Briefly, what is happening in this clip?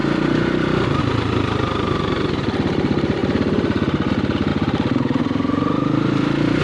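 Motocross dirt bike engine being ridden, its revs rising and falling continually as it goes through the gears.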